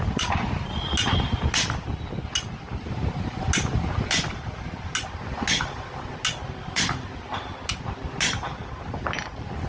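A club hammer striking the steel tool-holder barrel of a 5 kg demolition hammer, about a dozen sharp metal-on-metal blows at an irregular pace of one to two a second, to free its seized bit-lock parts.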